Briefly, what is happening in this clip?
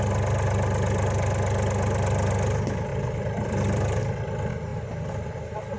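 Powertrac tractor's diesel engine running loudly while the tractor is stuck in mud.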